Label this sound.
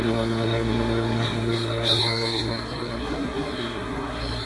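bulbul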